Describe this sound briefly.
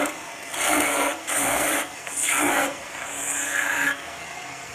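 Turning tool cutting maple spinning on a wood lathe, in a series of short, irregular shaving strokes, with the faint hum of the lathe underneath.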